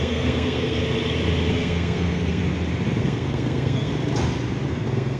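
Vehicle engine running steadily with a low drone and a hiss above it, loudest in the first half; a single short click comes near the end.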